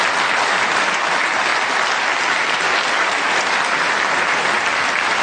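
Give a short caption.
Sustained applause from a large audience, many hands clapping at a steady level.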